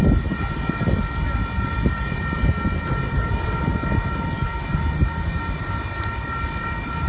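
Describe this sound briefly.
Union Pacific double-stack container freight train rolling past: a steady rumble of wheels on rail.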